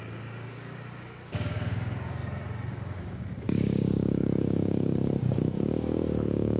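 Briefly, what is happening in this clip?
Small automatic scooter engine passing close by and riding away on rough gravel roads, in several short clips joined by abrupt cuts; the engine note rises and falls as it passes.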